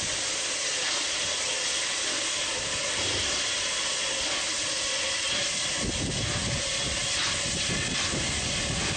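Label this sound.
steam locomotive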